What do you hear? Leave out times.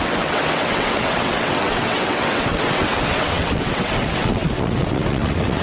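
Continuous whitewater rapids rushing around a cataraft: a steady, loud wash of water.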